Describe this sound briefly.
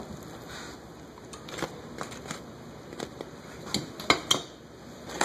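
Metal kitchen tongs clicking and tapping in a string of light, uneven knocks while fried beignets are handled.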